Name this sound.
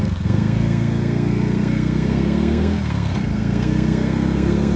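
motorcycle engine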